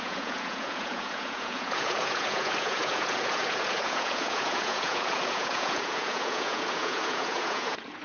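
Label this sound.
stream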